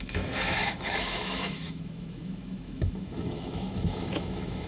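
Kinetic sand being worked close to the microphone: a grainy scraping for about the first two seconds, then two soft thumps about a second apart.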